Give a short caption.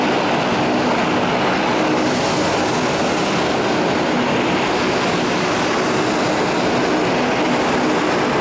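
Boeing 737-800's CFM56-7B turbofan engines running at low taxi thrust as the airliner taxis and turns on the runway: a steady jet noise with a few held tones.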